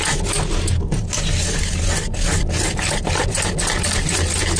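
Wire whisk beating thick rice batter in a steel bowl: a run of soft scraping strokes, about three to four a second.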